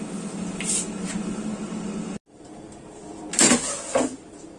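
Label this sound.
air fryer basket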